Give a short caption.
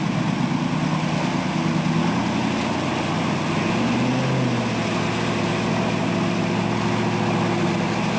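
Lifted Toyota 4x4 pickup's engine revving up and dropping back again and again under load while mudding, with the tyres churning and throwing mud.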